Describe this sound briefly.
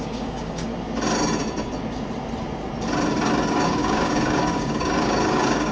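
Tram running along street track, heard from the driver's cab: a steady low hum and rumble.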